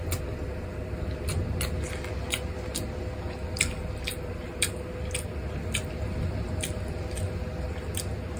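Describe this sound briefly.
Close-miked chewing of rice and stew: wet, squishy mouth sounds with frequent short clicks, over a steady low hum.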